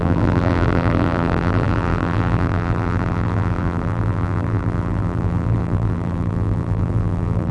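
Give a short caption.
Steady low machinery hum, typical of a diesel engine or generator running.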